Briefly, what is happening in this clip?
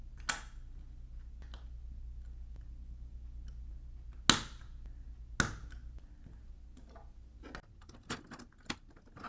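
LEGO pieces clicking as they are pressed together and handled on a wooden tabletop. Sharp clicks come at an uneven pace, with about five louder snaps among them.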